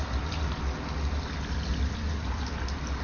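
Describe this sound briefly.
Shower spray running steadily in a bathtub.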